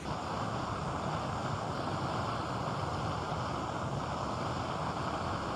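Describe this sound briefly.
Canister camping stove's gas burner running under a steel mug of water, a steady rushing hiss.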